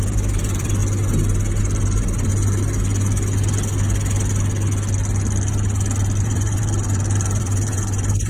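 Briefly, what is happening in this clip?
Steady low electrical hum with a constant even hiss from a Franke vertical electric grill running while it heats cheese-topped potatoes.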